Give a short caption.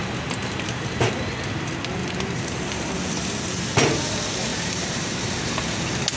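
Schezwan noodles and rice sizzling in a hot wok while a steel ladle stirs and scrapes, with an occasional clink of the ladle on the pan.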